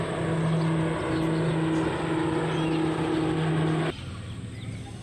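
A motor's steady drone, a low hum with overtones over a noisy rush, cutting off suddenly about four seconds in.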